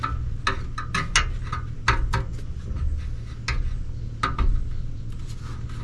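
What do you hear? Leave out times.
Irregular sharp clicks and knocks of hand work on a truck's radiator hose fittings, over a steady low hum.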